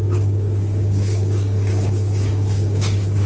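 Light knocks, clicks and rustling of things being moved about in a low kitchen cabinet, coming several times, over a steady low hum.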